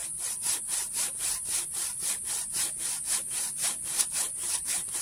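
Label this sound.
hand saw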